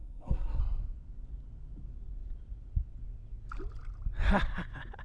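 A bass released by hand splashes at the water's surface as it kicks away, loudest about four seconds in, over a low rumble.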